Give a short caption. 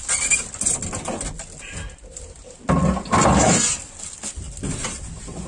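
Scattered knocks and clinks of spoons and dishes as people eat.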